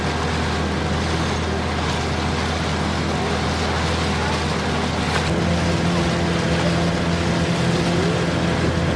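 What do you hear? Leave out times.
Motorboat engine running steadily at cruising speed, a low droning hum over water and wind noise.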